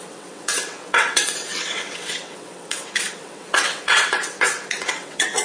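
Metal spoon clinking and scraping against bowls as tablespoons of sugar are scooped from a stainless steel bowl and dropped into the mixing bowl: a string of short, sharp clinks.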